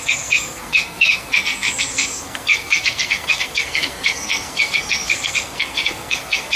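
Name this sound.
squirrel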